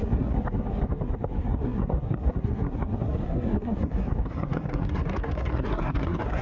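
Passenger train running, heard from inside the carriage: a steady rumble with constant rattling and clicking, and wind buffeting the microphone.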